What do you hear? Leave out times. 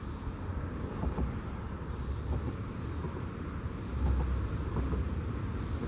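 Electric trains running over a steel truss rail bridge, mixed with steady road traffic and low wind rumble, with faint clicks from the wheels.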